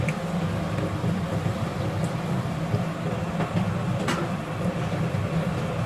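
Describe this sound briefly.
Cod fish and tomatoes sizzling in sauce in a frying pan: a steady hiss with scattered crackling pops.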